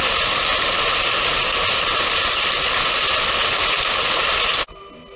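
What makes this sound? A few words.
ambient noise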